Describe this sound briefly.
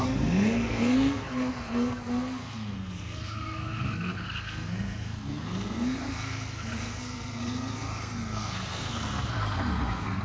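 Cars drifting: engines revving hard, their pitch repeatedly climbing and dropping, while the tyres squeal and skid.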